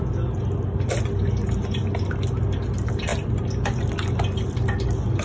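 Soaked spices and broth being ladled from a bowl into a glass blender jar: liquid dripping and splashing, with a few sharp clicks of the ladle against the bowl and jar, over a steady low hum.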